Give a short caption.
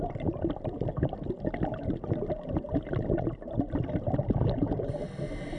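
Underwater ambience picked up through a submerged camera.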